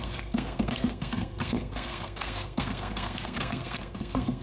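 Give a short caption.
Wooden stick stirring dish-soap base and water in a plastic bucket.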